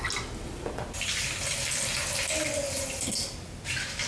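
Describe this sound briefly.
Water poured in several runs from a plastic measuring cup into a rice cooker's inner pot of rice and water.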